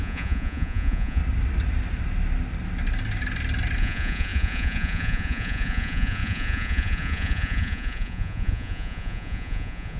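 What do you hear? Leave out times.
Steady low rumble throughout.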